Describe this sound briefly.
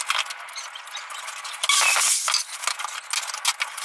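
Scattered knocks, clicks and clatter of cut plywood pieces and power tools being handled on a sheet-metal-topped work table.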